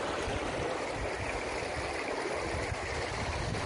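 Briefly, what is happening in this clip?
A hill stream running steadily, with an uneven low rumble underneath.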